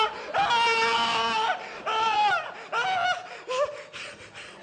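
A man screaming in staged terror: a string of high, drawn-out wails, each sliding down in pitch at its end, the longest about a second, then shorter and quieter cries after about three seconds.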